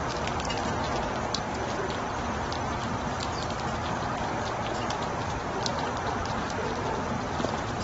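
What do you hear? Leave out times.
House sparrows pecking cracked corn and milo off concrete: scattered light taps and clicks.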